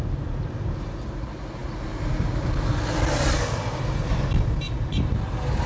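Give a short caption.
Road noise from a moving car: a steady low rumble of engine and tyres.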